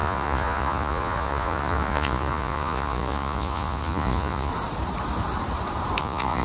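Insects trilling steadily at a high pitch, over a low rumble and a few faint ticks.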